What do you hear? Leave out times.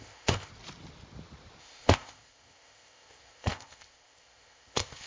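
Axe chopping old wooden boards.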